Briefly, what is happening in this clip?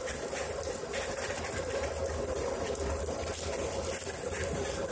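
Pool water splashing as a dog snaps and bites at the surface, many short sharp splashes over a steady hiss of running, aerated water.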